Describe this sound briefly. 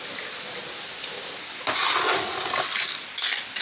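Water splashing and sloshing in several irregular bursts.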